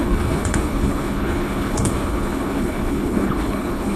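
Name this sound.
computer mouse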